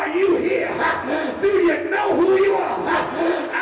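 A preacher's amplified voice shouting in a sung, chanted cadence (the 'whooping' style of Black Pentecostal preaching), each phrase rising and falling in pitch, too tuneful for the speech recogniser to take down.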